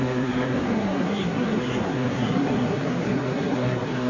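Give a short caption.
Steady low mechanical hum over a constant haze of city noise.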